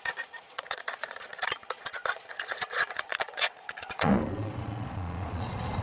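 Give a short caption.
Quick, light metallic clicks and clinks of pliers working thin wire scrollwork loose from a metal clock face, busiest in the last part.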